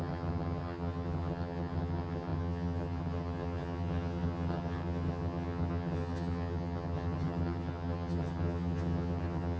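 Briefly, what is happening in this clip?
Semi truck driving at highway speed, heard from inside the cab: a steady, deep rumble of diesel engine and tyre noise.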